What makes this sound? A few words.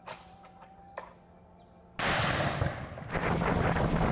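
outboard motor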